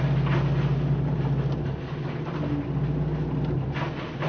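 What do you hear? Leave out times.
Excavator's diesel engine running steadily, heard from the cab, while the bucket scrapes and knocks through dirt and rocks scooping ore, with a few short scrapes scattered through.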